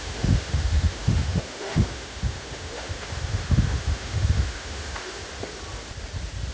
Sound of wind and bamboo trees recorded with my phone.
trees, wind